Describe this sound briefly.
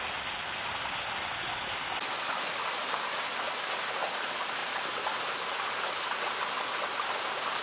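Small waterfall: thin streams of water falling and splashing down a wet rock face, making a steady hiss of falling water.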